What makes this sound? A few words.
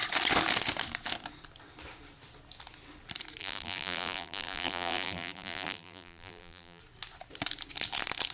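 cellophane wrapper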